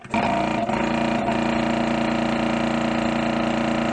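Built-in vacuum pump of a Hakko 470 desoldering station, running with a steady hum and cutting in about a third of a second in. It runs because a paper-clip jumper is shorting the trigger contacts in the gun socket, standing in for a pulled trigger.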